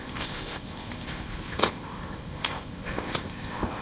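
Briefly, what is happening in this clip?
Flat iron and comb being drawn through short hair: faint, scattered clicks and soft scratchy rustles over a steady low hum.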